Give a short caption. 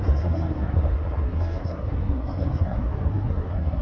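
Wind buffeting the microphone in a steady low rumble.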